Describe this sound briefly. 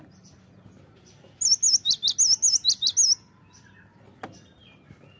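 Cinereous tit (gelatik batu) singing.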